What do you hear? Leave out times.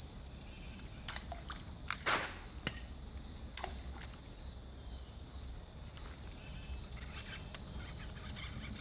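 A steady, unbroken, high-pitched insect chorus droning throughout, with a few scattered clicks and knocks now and then.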